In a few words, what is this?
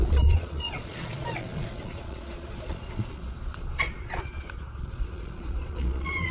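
fox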